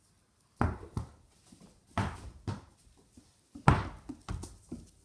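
A large ball bouncing on a wooden plywood floor and being kicked, about half a dozen sharp thuds with a short ring after each, the loudest about four seconds in.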